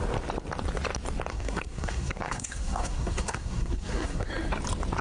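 Close-miked chewing of a chewy chocolate-coated dessert with a soft chocolate centre: a quick run of small mouth clicks and smacks over a steady low hum.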